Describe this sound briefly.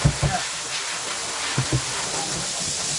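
Steady hiss.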